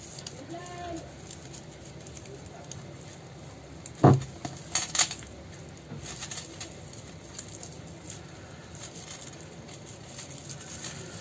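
Hands handling fabric strips and raffia around a bundle of twigs: faint rustling with scattered small clicks and taps, and a soft knock about three and a half seconds in.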